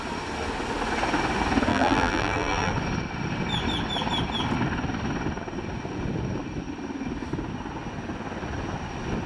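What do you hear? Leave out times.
Sikorsky S-64 Air-Crane firefighting helicopter hovering low over water while its snorkel draws up a load. A steady heavy rotor thrum and a high steady turbine whine run together with the rushing noise of rotor wash spraying off the lake surface.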